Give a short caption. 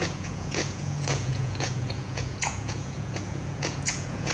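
A man chewing food close to the microphone, with short, crisp crunching clicks scattered irregularly through, over a steady low hum.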